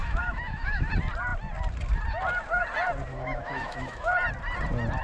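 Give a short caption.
A large flock of snow geese calling overhead: a dense, unbroken chorus of many short, overlapping honks, with gusts of wind rumbling on the microphone now and then.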